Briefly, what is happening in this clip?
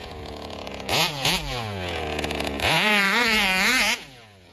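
Two-stroke gas engine of a large-scale Taylor RC 71 Supreme RC car revving up and down again and again as it is driven hard.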